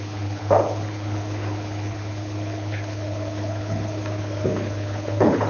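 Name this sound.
hum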